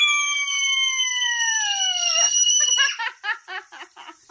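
Toddler's long, loud, high-pitched scream, sliding slowly down in pitch for about three seconds, then breaking into quick bursts of giggling laughter.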